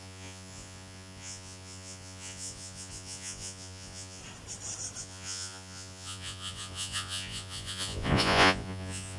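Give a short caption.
Paintbrush bristles scratching over a cardboard toilet-paper roll as it is painted, in faint rapid strokes.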